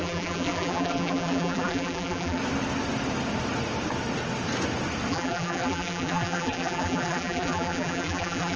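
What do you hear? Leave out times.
A parked police patrol car's engine idling steadily, a low even hum.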